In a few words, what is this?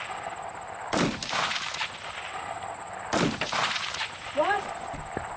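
rifle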